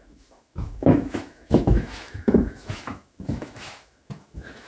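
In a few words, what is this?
knocks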